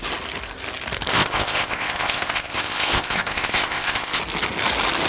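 Clear plastic zip-lock bag crinkling and rustling as it is handled and pulled at, a continuous crackle with sharper crackles scattered through it.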